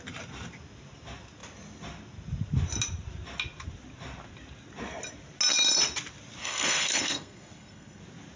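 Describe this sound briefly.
Metal hand tools and small engine parts clinking, tapping and scraping as parts are worked loose from a motorcycle engine's open right side.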